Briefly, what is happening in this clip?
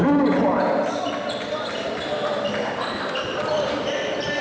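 Basketball game in a large covered court: indistinct voices of players and onlookers calling out over one another, with a ball bouncing on the court.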